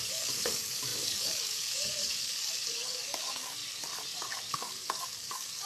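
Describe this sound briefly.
Sliced calabresa sausage, onion and green pepper frying in margarine in an aluminium pot, sizzling steadily while a metal spoon stirs, clinking and scraping against the pot.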